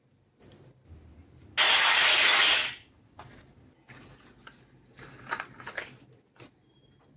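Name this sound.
noise burst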